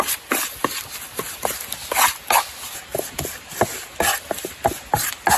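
Wooden spatula scraping and knocking against a small metal frying pan while stirring a flour-and-butter roux as it browns, in short irregular scrapes and taps, two or three a second.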